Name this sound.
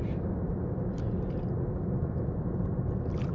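fish splash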